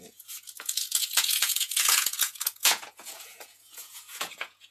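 Epoxy-repaired model glider wing section being pulled free of the tape-covered work board it set on, crackling and tearing loose in a dense run of small cracks. It is loudest from about one to three seconds in, with a sharp snap near three seconds.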